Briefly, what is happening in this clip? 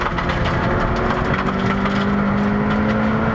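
Rally car engine heard from inside the cabin, pulling hard on a gravel stage: its pitch climbs slowly in each gear and drops at the shifts several times.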